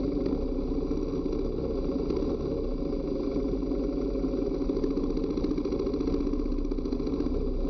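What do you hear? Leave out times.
Dual-sport motorcycle engine running steadily at low speed, with no big revs.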